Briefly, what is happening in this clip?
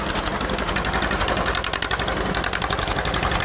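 Vintage John Deere two-cylinder tractor engine running with a steady beat of separate pulses.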